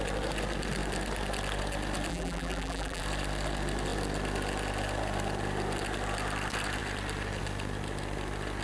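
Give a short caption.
N scale model train running along its track, heard as a steady electric buzz and hum that holds one pitch, with a few faint sharp clicks at irregular moments.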